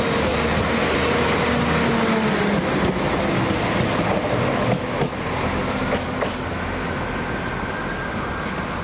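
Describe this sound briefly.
A passenger train moving through a station: a steady low hum.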